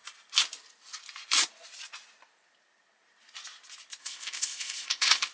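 Plastic packaging pouch of a SOL Fire Kit torn open by hand: sharp ripping strokes, the two loudest about a half and one and a half seconds in. After a short pause comes the crinkle and rustle of the torn wrapper being worked open.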